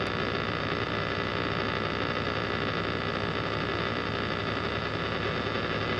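Truck engine idling, a steady drone with a low hum heard inside the cab.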